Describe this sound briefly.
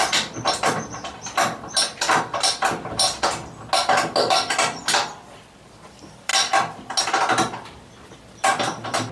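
Metal clanking and knocking, in irregular runs of sharp strikes with a short ring, as the levelling feet of a Harrison M300 lathe are adjusted.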